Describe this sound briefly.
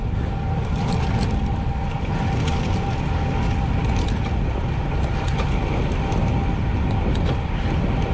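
Wind rush and road noise from a bicycle ridden at speed, picked up by a camera mounted on the bike, with a steady hum and scattered light ticks over a heavy low rumble.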